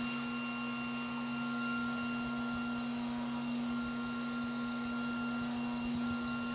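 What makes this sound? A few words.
machine hum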